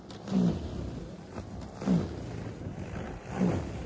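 DeWalt cordless single-stage snow blower running while it is pushed through snow. Its whir surges briefly louder about every second and a half, the pitch dropping each time as the auger takes a load of snow.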